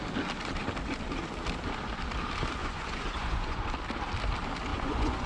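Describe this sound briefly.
A moving dog sled: a steady hiss of the runners over snow with wind rumbling on the microphone.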